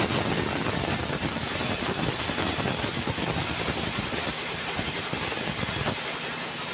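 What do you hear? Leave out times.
Sawmill's large vertical band saw ripping a log into boards, a loud steady cutting noise over the running machine.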